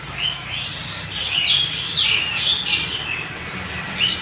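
Birds chirping: a string of short, high chirps, busiest in the middle and with one more near the end.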